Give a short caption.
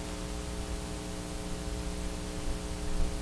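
Steady electrical mains hum with a faint hiss from the sound system, a fixed buzz of several even tones that does not change.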